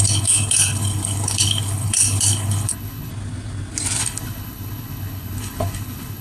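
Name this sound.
spoon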